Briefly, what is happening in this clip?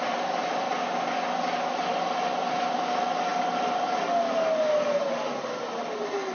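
Milling machine spindle running with a steady whine while tapping a quarter-inch UNC hole.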